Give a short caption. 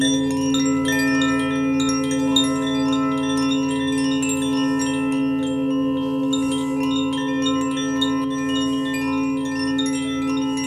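Hanging metal wind chimes being played, many clear ringing tones of different pitches struck one after another and overlapping as they sustain, above a steady low drone with a slow throb.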